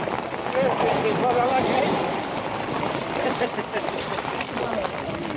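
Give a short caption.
Surf washing up the beach and swirling around the boat in the shallows, a steady wash of water.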